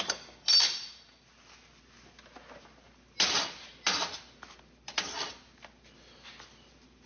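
A handful of short metallic clinks and clatters as aluminium test pieces and a TIG torch are handled on a steel welding table; the loudest comes about a second in, with three more in the middle.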